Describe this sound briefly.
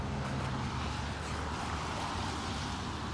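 Road traffic.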